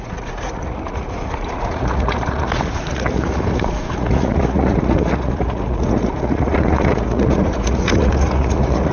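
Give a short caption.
Blokart land yacht rolling fast across a hard, dry lakebed.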